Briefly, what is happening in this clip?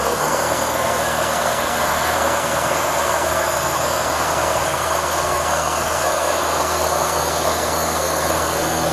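Rescue hovercraft running steadily: its engine and large rear ducted propeller fan drive the craft off the sand and across the icy lake.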